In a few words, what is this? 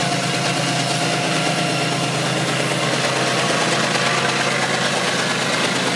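freight train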